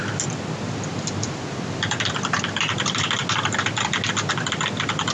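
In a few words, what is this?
computer keyboard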